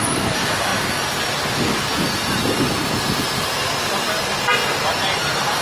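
Steady distant engine noise of a Boeing 737 jet airliner taxiing, with indistinct voices of people talking. A single short horn toot about four and a half seconds in.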